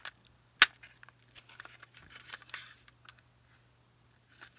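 Light plastic clicks and rattles from handling a TYCO HO-scale locomotive's plastic chassis and truck, with one sharp, loud snap a little under a second in as the rear truck is unclipped from the frame.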